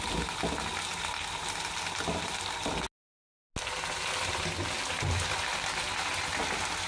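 Cut okra sizzling steadily as it fries in mustard oil in a nonstick wok, turned now and then with a perforated spoon. The sound cuts out completely for about half a second near the middle.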